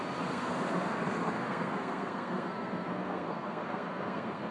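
Steady rush of distant road traffic.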